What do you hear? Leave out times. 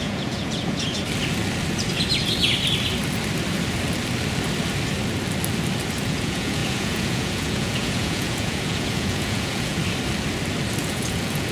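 Steady rain.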